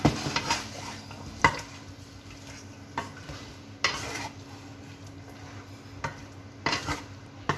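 Wooden spatula stirring chicken wings in a wok, knocking against the pan at irregular intervals, about one knock every second, over a light sizzle of frying and a steady low hum.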